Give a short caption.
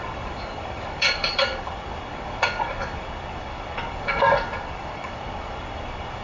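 Steel solar-panel racking rails clinking and ringing as they are handled and fitted together: a string of irregularly spaced metallic clinks, each ringing briefly.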